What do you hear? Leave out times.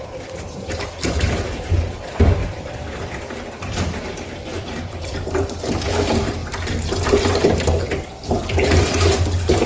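Dishes being washed in a sink under a running tap, with irregular clinks and knocks of crockery and utensils.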